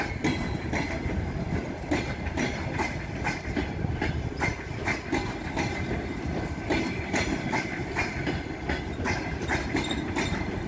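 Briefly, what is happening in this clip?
Passenger coaches of a departing train rolling past along the platform: a steady rumble of wheels on rail with frequent short clicks as the wheels cross rail joints.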